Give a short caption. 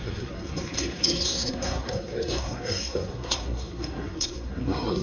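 Metal clothes hangers clicking and scraping along a store rack as garments are pushed aside one by one, with faint voices in the background.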